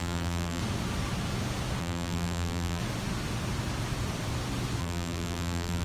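Steady rushing outdoor city ambience with a low hum underneath.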